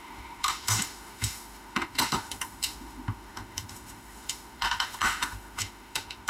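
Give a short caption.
Small screws being driven back into a graphics card's backplate and bracket with a precision screwdriver: scattered sharp clicks and taps of metal and plastic as the card is handled.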